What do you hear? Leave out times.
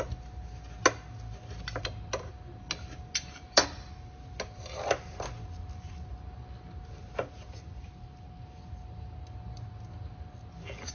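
Metal tools clinking and knocking at irregular intervals against the old driveshaft carrier bearing support as it is worked loose.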